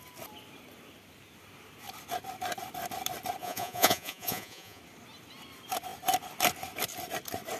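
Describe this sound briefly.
A knife sawing through fish in two runs of rough back-and-forth strokes, with scattered clicks and knocks between them.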